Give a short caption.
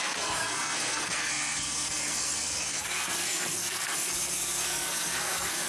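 Nuvac tub-style cylinder vacuum cleaner running steadily with its motor humming and air rushing through the hose.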